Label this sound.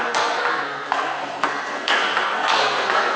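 table tennis ball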